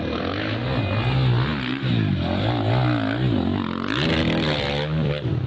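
Trail dirt bike engine revving hard as it climbs a steep dirt slope, the revs rising and falling over and over. It peaks in a long, high rev about four seconds in, then drops back near the end.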